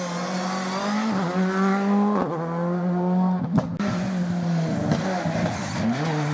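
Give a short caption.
Rally cars taking a tight hairpin one after another: engines revving hard, dropping and rising again through gear changes, with some tyre squeal. Among them is a Škoda Fabia R5. The engine note breaks off abruptly several times as one car's pass gives way to the next.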